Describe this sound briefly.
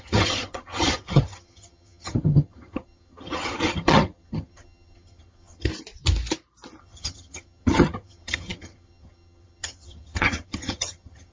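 Trading cards handled by hands in nitrile gloves: irregular rustling, sliding and scraping of card stock and wrapper.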